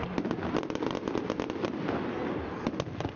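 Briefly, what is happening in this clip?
Aerial firework shells bursting in a display: a run of sharp bangs and crackles.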